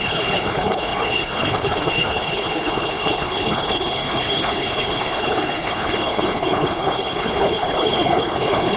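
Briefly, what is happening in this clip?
Aérospatiale SA315B Lama helicopter's Turbomeca Artouste turboshaft running at power, with a steady high turbine whine over the rotor's noise, as the helicopter runs up and lifts off.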